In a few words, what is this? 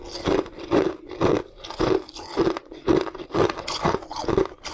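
crunching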